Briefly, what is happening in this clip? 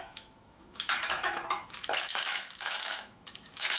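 A stainless steel saucepan and its glass lid being handled: a series of separate metallic clinks and knocks.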